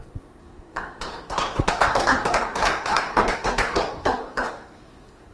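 Audience applauding: a short round of clapping that starts about half a second in and dies away about a second before the end.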